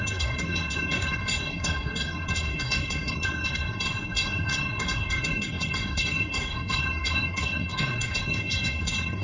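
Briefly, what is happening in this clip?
Railroad crossing warning bells ringing in a fast, even repetition, over a steady low rumble.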